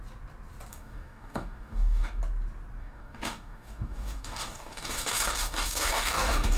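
A few light clicks and taps, then a trading card pack's foil wrapper being torn open and crinkled, loudest for about two seconds near the end.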